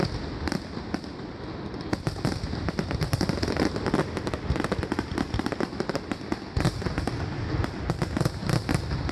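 Aerial fireworks display: a dense, rapid run of bangs and crackling bursts, many per second and without a break.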